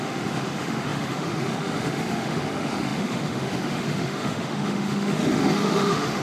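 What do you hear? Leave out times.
Class 323 electric multiple unit running at speed, heard from inside the carriage: a steady rumble of wheels on track with a faint whine from the traction equipment.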